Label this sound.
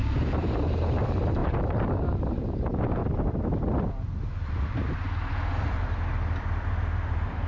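motorcycle engine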